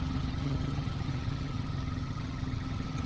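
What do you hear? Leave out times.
Honda Rancher 420 ATV's single-cylinder four-stroke engine running steadily under way, its note holding nearly constant throughout.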